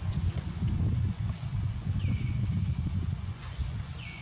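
Steady high-pitched drone of insects over an uneven low rumble, with two short falling chirps about two and four seconds in.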